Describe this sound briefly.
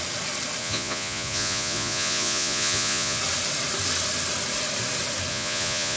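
Chopped tomatoes and onions sizzling as they fry in oil in a pan, over a faint steady hum.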